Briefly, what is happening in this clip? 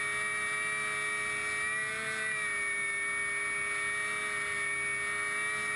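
Riding lawn mower engine running steadily at high speed through a tall upright exhaust stack.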